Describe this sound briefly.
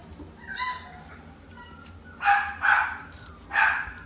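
Chihuahua puppy barking and yipping in short, high-pitched bursts, mostly in clusters of two to four with brief pauses between them.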